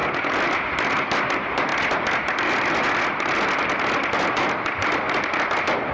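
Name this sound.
firecracker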